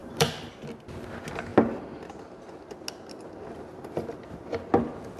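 A few sharp clicks and taps of a screwdriver and plastic circuit breakers being handled in a metal transfer switch box, the loudest about half a second and one and a half seconds in.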